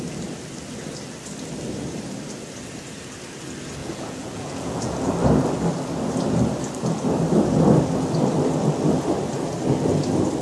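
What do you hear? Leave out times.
Thunder rumbling over steady rain.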